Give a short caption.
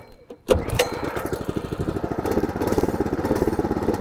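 Mini bike's 212cc single-cylinder four-stroke engine being pull-started: a few clicks.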